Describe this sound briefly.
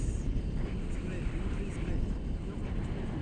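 Wind rushing over the camera microphone as a tandem paraglider flies: a steady, loud, low-pitched buffeting.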